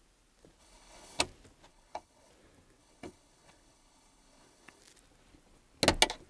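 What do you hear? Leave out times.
Sharp plastic clicks and taps as a small screwdriver prises at the brittle locking clips of the fuel line quick-connectors on a fuel pump unit. There are a few single clicks.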